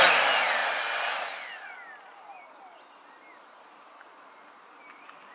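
Hubsan Zino quadcopter's propellers whirring loudly as it finishes an automatic return-to-home landing, then the motors spin down with a falling whine and stop about one and a half seconds in.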